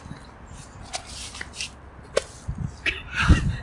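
Rustling and light knocks of a person shifting about and getting up from a bench, with a louder dull thump about three and a half seconds in.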